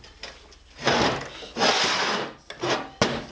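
Heavy electric drive motors being shifted and set down on a workbench. Two rough scraping or rubbing sounds come about a second apart, followed by a quick run of sharp metal knocks as a motor is set in place.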